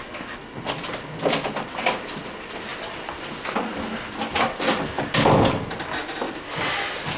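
Door handling and movement in a small room: scattered light clicks and knocks, with one loud thump about five and a half seconds in.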